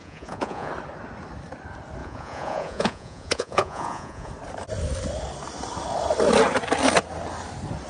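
Skateboard wheels rolling and carving across the concrete walls of a pool bowl, with a few sharp clacks against the pool coping, first as the board drops in and again about three and a half seconds in. The rolling grows loudest near the end as the board carves back through the bowl.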